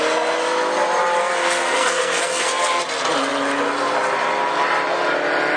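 Engines of two historic open-wheel single-seater racing cars running hard, nose to tail, their notes climbing together; about two and a half seconds in one note drops sharply, as at a gear change, then carries on steadily.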